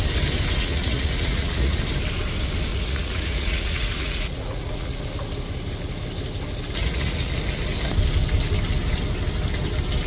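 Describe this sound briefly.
Fish pieces sizzling as they deep-fry in hot oil in a wok, over a steady low rumble.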